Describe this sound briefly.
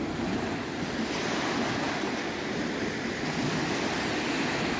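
Small Mediterranean waves breaking and washing up a sandy beach.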